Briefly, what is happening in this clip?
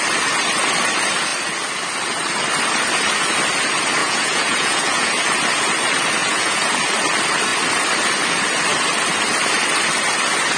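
Small waterfall spilling in several streams over a rocky ledge and splashing onto the rocks below.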